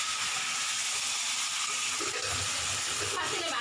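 Chicken pieces frying in oil and marinade in a metal pan, sizzling steadily, with a metal spatula stirring and turning them, knocking low in the second half.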